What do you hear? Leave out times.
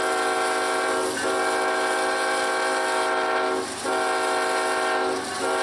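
Kansas City Southern locomotive's Nathan K5-type five-chime air horn sounding a long string of blasts, each broken off by only a brief gap.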